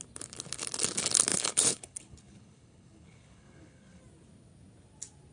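Thin plastic candy wrapper crinkling and rustling in the hand as a swirl lollipop is unwrapped, a dense crackle for about two seconds. It then stops, followed by a single soft click near the end.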